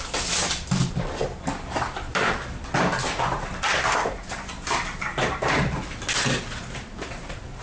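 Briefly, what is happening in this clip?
Hands opening a cardboard hobby box of trading cards and taking out its pack: cardboard scraping and rustling, with a series of sharp knocks and taps as the lid, box and pack are handled and set down on a glass case.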